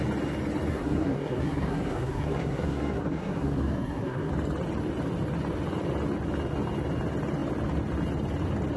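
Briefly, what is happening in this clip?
Rescue helicopter hovering low overhead: a steady, loud rotor beat with a thin high turbine whine.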